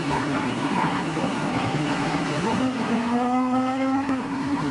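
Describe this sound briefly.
Renault Mégane Trophy race cars' V6 engines running hard at speed, the pitch climbing through the gears, dropping at the shifts and climbing again as the cars pass.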